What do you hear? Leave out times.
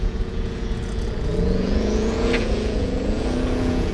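Formula Offroad buggy's engine running hard as it climbs a steep loose gravel slope.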